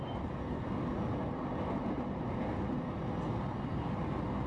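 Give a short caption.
Running sound inside a JR East E721 series electric train at steady speed: wheel and rail noise with a steady hum from its Mitsubishi IGBT VVVF inverter traction motors.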